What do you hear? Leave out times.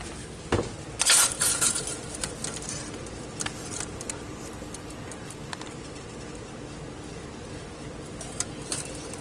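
Steady hum and fan noise of a 2022 Heil PHJ4 3.5-ton package heat pump running in cool mode.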